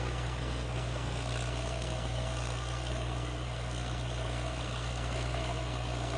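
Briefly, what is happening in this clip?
Tracked rice combine harvester running steadily while harvesting: a constant low engine hum under the dense, even noise of its threshing works as straw is thrown out the back.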